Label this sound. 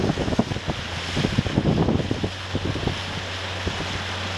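wind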